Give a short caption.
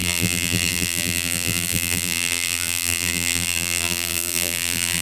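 Garden hose spraying water in a steady hiss.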